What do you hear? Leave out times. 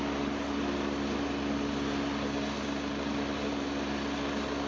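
Twin-turbine AgustaWestland A109 helicopter running on the ground with its rotors turning before takeoff: a steady engine whine and rotor drone that holds level throughout.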